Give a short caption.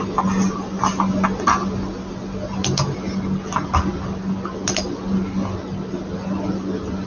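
Scattered clicks of a computer mouse and keyboard: about a dozen short sharp clicks, several in quick pairs, over a steady low hum.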